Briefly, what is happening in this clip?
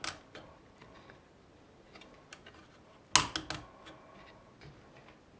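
Light clicks and taps of a clear acrylic routing template and a small wooden block being handled and set in place.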